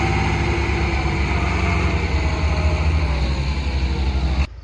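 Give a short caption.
Large diesel farm tractors running as they drive over and pack a corn silage pile, a steady low engine note.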